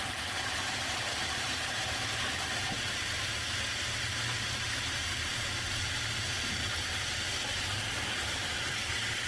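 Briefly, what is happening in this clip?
Raw mutton pieces sizzling steadily in curry spice paste in a frying pan, stirred with a wooden spatula that knocks against the pan a few times.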